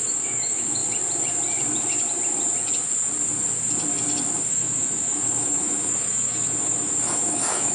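Steady high-pitched insect trilling, with a few faint, short bird chirps over it.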